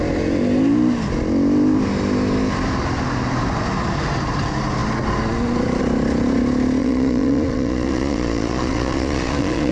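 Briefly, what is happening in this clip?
KTM 350 XC-F four-stroke single-cylinder dirt bike engine under way, climbing in revs and shifting up again and again, and easing off in between.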